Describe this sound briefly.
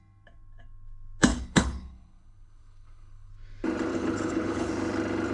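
A hammer strikes a centre punch on steel box section, three pairs of sharp metallic taps.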